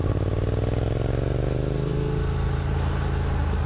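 Triumph Thruxton 1200's parallel-twin engine running through aftermarket Vance & Hines exhaust pipes, heard from the saddle while riding. The exhaust note rises in pitch over the first couple of seconds as the bike accelerates, then holds steady.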